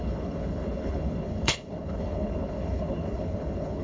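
Steel chisel set down on a steel anvil face: one sharp metallic clink a little before halfway through, over a steady low background rumble.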